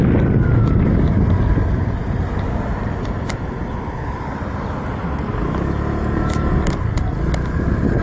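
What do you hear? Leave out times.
Motorcycle riding with wind rushing over the microphone and the engine running underneath.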